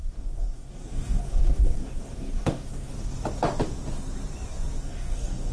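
Wind buffeting the microphone in gusts. Three sharp clicks come around the middle, and there are faint rising chirps near the end.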